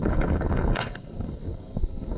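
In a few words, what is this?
pistol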